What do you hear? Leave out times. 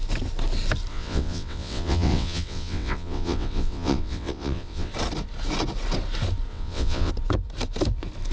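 A pleated cabin filter being slid by hand up into its plastic housing: an irregular run of scraping and rustling with many small clicks and knocks as the filter frame rubs against the plastic, over a steady low hum.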